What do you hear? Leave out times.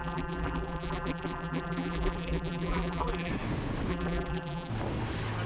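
A motorboat under way: a steady engine hum with wind buffeting the microphone and water noise from the hull.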